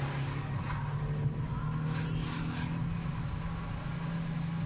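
A car driving along a street, its engine hum and road noise heard steadily from inside the cabin.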